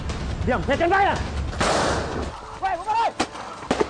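Men shouting in bursts, with a loud bang about halfway through and a sharp crack near the end.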